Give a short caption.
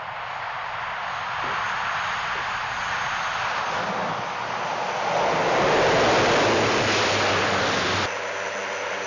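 Four-engine turboprop of a Lockheed C-130 Hercules transport: the engines and propellers swell loud as the aircraft comes in low to land.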